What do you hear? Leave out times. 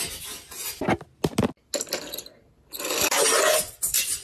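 Hard plastic toy pieces clattering and rattling as they are handled close to the microphone.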